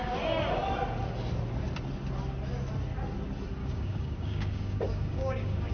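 Room tone of a hall: a steady low hum with faint, indistinct voices in the background and a few light clicks.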